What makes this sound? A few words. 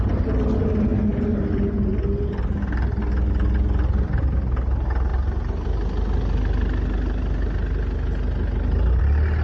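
crane engine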